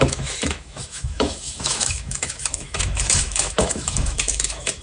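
Pokémon trading cards and card packs being handled on a table: scattered light clicks and taps of card stock against card and tabletop.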